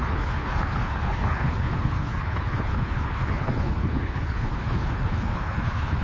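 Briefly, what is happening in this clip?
Steady wind rumble on the microphone over a constant hiss of road traffic.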